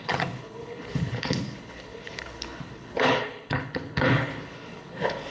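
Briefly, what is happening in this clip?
Green slime being squeezed and pressed by hand, giving about six sharp wet clicks and pops as air is trapped and released.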